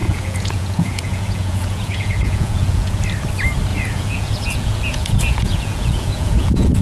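A mule's hooves stepping over and knocking against wooden ground logs, with a few sharp knocks near the end. Birds chirp in the background over a steady low hum.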